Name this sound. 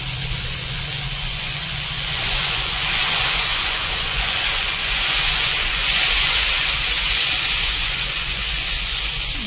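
frying food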